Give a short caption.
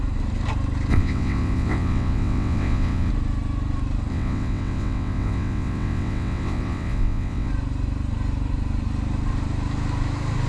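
ATV engine running steadily at low trail speed, with small knocks from the machine over rough ground.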